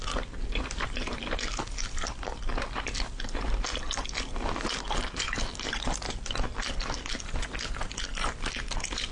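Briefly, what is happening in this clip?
Close-miked eating sounds: cooked sea snails pulled apart by hand and chewed, a dense, irregular run of wet crunches, clicks and crackles.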